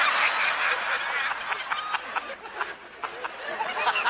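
A group of people laughing hard, fullest at the start, then carrying on in short, broken bursts of chuckling and giggling.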